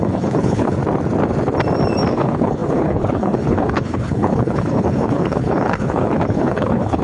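Wind rushing over the microphone on a moving motorcycle, with the bike's engine and road noise running steadily underneath.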